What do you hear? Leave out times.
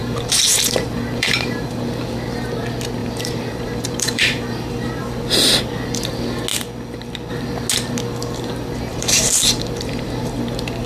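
Dungeness crab legs being picked apart and eaten by hand: scattered short cracks and crunches of shell and chewing, at irregular intervals, over a faint steady hum.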